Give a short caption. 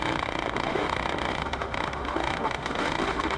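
Jeep Wrangler engine pulling up a rough dirt trail, its pitch rising and falling with the throttle, heard from inside the cab over steady noise and knocks from the bumpy ground.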